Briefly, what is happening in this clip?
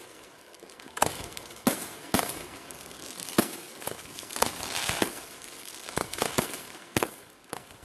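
Aerial fireworks display.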